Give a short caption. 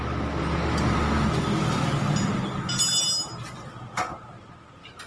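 Metal tools and parts clinking and knocking now and then.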